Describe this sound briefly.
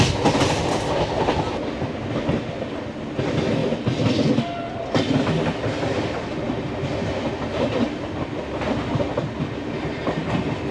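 Express passenger train running at speed, heard from a sleeper-class coach: wheels clattering over rail joints under a steady rush of noise.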